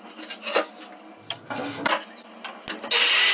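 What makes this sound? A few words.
circular saw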